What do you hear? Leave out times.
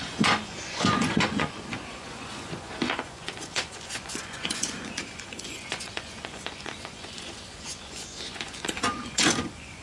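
Irregular light clicks and knocks of small parts being handled: multimeter test probes and clips being moved and set against a CD player's laser pickup assembly.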